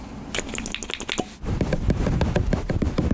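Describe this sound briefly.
Close-up hand sounds from gloved hands handling makeup tools.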